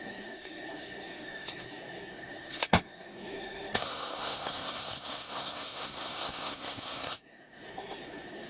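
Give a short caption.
Lincoln Electric 180 wire-feed (MIG) welder tack-welding steel rail.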